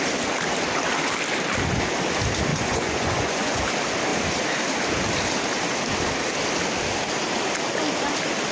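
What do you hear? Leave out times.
Shallow river rushing over a rocky bed, a steady hiss of water, with wind buffeting the microphone now and then.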